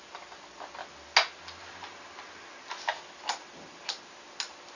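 A few small, sharp clicks and taps at irregular intervals, the loudest about one and a half seconds in, from a model railway coach being handled and its wheelsets being pushed into place.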